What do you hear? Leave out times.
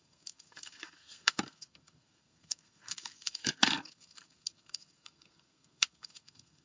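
Plastic shrink-wrap on a small plastic toy canister being crinkled and picked at, with scattered sharp clicks from handling the canister.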